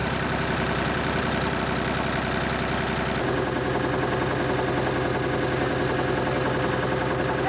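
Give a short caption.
Engine of a small river passenger boat running steadily at low cruising speed, a continuous even drone with a fine regular beat.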